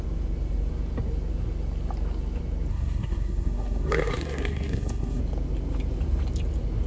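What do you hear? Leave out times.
Close-miked mukbang eating sounds: chewing, mouth clicks and smacks as rice is eaten by hand from a tray, over a steady low rumble from the car.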